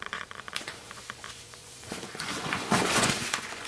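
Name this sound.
rustling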